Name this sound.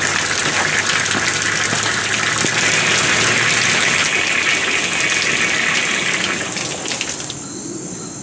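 garden hose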